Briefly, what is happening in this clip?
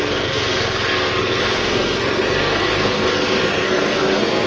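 Two-stage snow blower's engine running steadily while it throws snow.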